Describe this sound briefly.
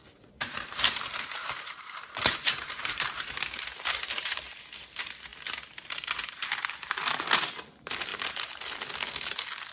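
Paper rustling and crinkling as paper towels and a thin sheet of translucent paper are handled and smoothed flat by hand.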